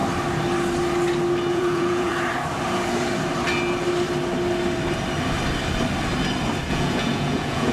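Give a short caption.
Steam train running, a steady continuous rumble with long steady tones that come and go several times.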